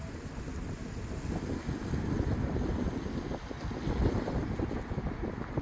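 Wind buffeting a phone's microphone from a moving car: a gusty low rumble that grows louder about two seconds in.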